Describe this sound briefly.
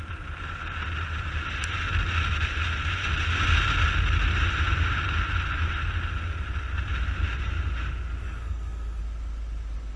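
Suzuki Burgman 200 scooter under way.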